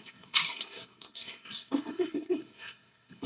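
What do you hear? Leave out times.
Two people eating pani puri: irregular crunching and chewing of the crisp fried puri shells.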